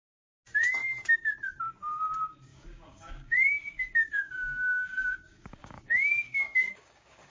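A person whistling three long notes. Each rises quickly, then slides down and holds, with scattered knocks and a low rumble underneath.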